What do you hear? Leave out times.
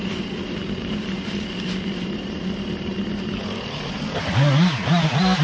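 Gas string trimmer engine running while cutting through vines and brush, its throttle repeatedly opened and eased off so the pitch keeps rising and falling.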